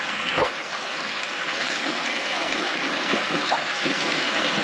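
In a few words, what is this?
stream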